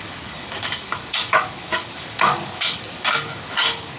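Sharp, irregular metallic clicks and taps, about eight of them, the loudest near the end: a screwdriver knocking against the exposed shaft of the pressure washer's electric motor while trying to flick it into turning by hand.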